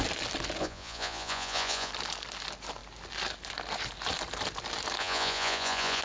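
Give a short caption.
Glossy slime packed with foam beads and clay charms being pressed and kneaded by hand, giving a rapid run of sticky clicks, pops and crackles.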